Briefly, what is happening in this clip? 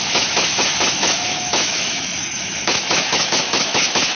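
Rapid gunfire.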